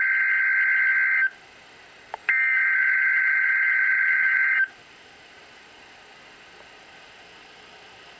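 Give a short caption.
NOAA Weather Radio Emergency Alert System activation for a severe thunderstorm warning.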